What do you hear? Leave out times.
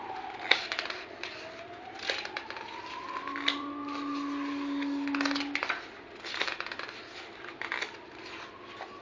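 Pages of a large hardcover picture book being turned by hand, a run of paper rustles, flaps and light slaps as each sheet is lifted, swung over and pressed flat.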